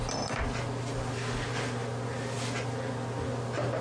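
Small objects being handled off-camera: two light clicks, one with a brief high metallic ting, about half a second in, and a softer knock near the end. A steady low hum runs underneath.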